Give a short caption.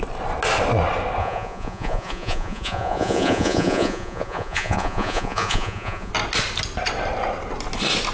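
Close-miked mukbang eating sounds: chewing and mouth noises, with frequent sharp clicks of chopsticks and a spoon against a metal pot and bowls.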